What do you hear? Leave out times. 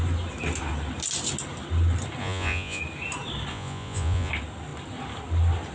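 Scattered sharp clinks and light knocks of cookware being handled at a gas stove.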